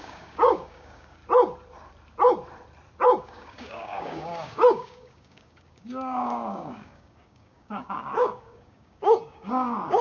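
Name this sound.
dog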